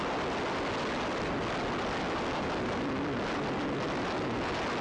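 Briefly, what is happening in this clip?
Steady rushing wind noise on an FPV model airplane's onboard microphone, unchanged as the plane glides and descends, with no clear motor tone.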